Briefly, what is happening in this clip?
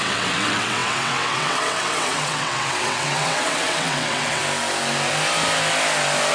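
Multi-engine supercharged modified pulling tractor at full power dragging the sled, its engine pitch rising and falling repeatedly.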